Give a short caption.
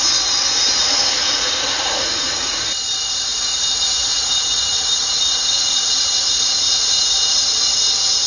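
Model United Aircraft Turbotrain running along the track, giving a steady, high-pitched whine.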